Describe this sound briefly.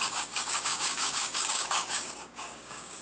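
A small wooden dollhouse stove being hand-sanded, rubbed back and forth on sandpaper.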